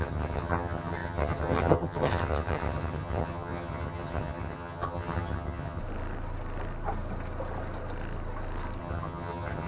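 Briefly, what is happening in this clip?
Boat's outboard motor running steadily, with scattered sharp knocks and clatters on board.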